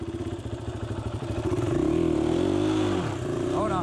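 KTM 500 EXC-F's single-cylinder four-stroke engine running low, then revving up and down a few times as the rider works the throttle on a steep dirt climb. The rear tyre is spinning without traction.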